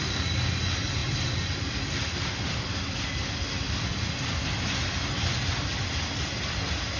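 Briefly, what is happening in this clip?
Double-stack intermodal freight train's well cars rolling past: a steady rumble of wheels on rail.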